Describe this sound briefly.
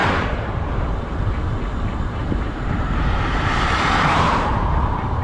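Wind rumbling on the microphone of a bicycle-mounted camera riding along a highway.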